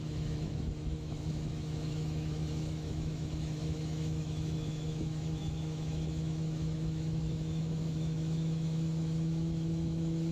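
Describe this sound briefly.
Aircraft engine running with a loud, steady hum whose pitch rises slowly and evenly throughout.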